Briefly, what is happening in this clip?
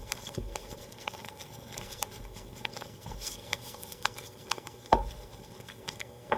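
Light metal clicks and scrapes of a flathead screwdriver unscrewing the jet from the bottom of a Baja 97cc mini bike's carburetor.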